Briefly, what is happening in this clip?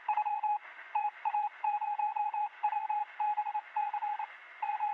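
Morse-code-style beeping: one steady tone switched on and off in quick runs of short and longer beeps, with a thin, radio-like sound over a faint hiss.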